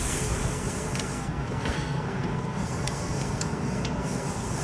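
Steady low workshop hum with a few faint metallic clicks as a small aluminium part is handled at a lathe's four-jaw chuck.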